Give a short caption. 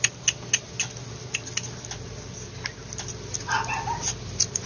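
Three-and-a-half-week-old pit bull puppies shuffling in a plywood box: a scatter of small clicks and scratches.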